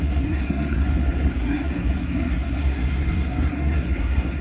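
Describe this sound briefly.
Electric passenger train running past on a steel truss railway bridge: a loud, steady rumble with several steady high tones ringing above it.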